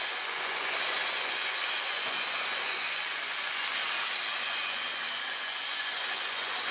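Steady, even rasping noise of crane machinery running while it holds an open single-rope grab bucket, with no pauses or distinct knocks.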